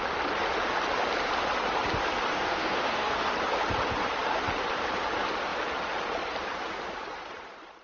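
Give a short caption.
Steady rush of running, splashing water, as from pool bubblers and a spillover.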